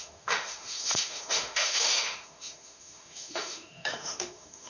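A metal spoon scraping and clinking against the inside of a metal saucepan as boiled tomatoes are scooped out of the water: a handful of separate knocks and scrapes, one ringing clink about a second in.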